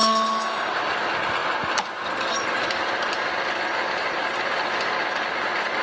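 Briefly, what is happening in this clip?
Metal lathe taking an interrupted roughing cut through the old teeth of a change gear blank. The tool makes a steady cutting noise.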